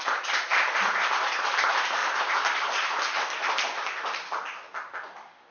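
Audience applauding, loud, starting all at once and thinning to a few last claps near the end.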